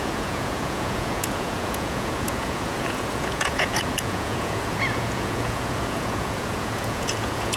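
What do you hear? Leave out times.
Light metallic clicks and taps as the hammers and lanyard of a stainless 10-gauge double-barrel signal cannon are handled and readied for firing.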